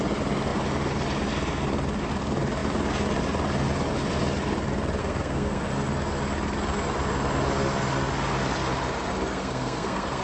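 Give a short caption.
Airbus AS350 B3 Esquilo helicopter running steadily, its turbine and rotor giving a continuous hum with a broad whooshing noise over it.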